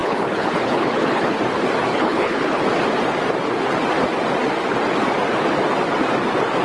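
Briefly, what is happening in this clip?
Shallow, fast-flowing river rushing over rocks in white-water riffles: a steady, loud rush of water.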